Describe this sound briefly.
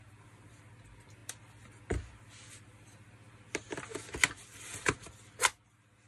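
Dismantled power-tool parts being handled and set down on a workbench: scattered knocks and clatters.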